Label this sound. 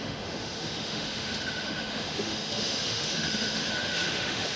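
engine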